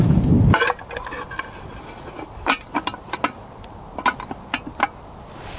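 A low rustling rumble cuts off abruptly under a second in. Then a small campfire crackles with scattered sharp pops, the loudest about two and a half seconds in.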